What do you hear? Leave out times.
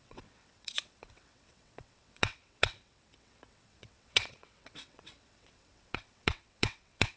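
Batoning firewood: a wooden baton knocking on the spine of a knife to split a log, a long run of sharp knocks, irregular and often in quick runs of two to five, with short pauses between the runs.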